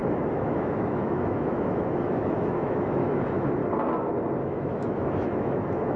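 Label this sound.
ship machinery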